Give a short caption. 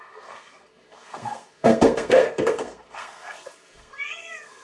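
A cat meowing several times, short calls rising and falling in pitch, among loud knocks and thuds.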